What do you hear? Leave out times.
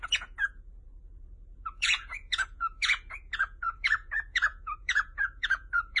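Cockatiels chirping.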